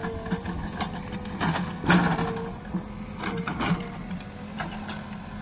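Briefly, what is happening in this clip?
JCB 3DX backhoe loader's diesel engine running under load as the backhoe digs a trench, with scattered sharp knocks and scrapes of the bucket working the soil.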